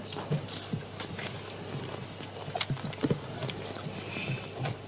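A Shetland sheepdog mother licking her newborn puppy: irregular wet licks and snuffles.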